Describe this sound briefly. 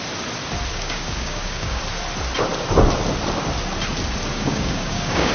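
Storm noise of wind and rain: a steady hiss over low rumbling.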